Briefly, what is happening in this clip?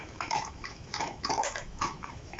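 A Bernese mountain dog puppy nosing and mouthing a plastic treat-puzzle board, with faint, irregular clicks and clacks as its lids and pegs move, and chewing as it gets at the treats inside.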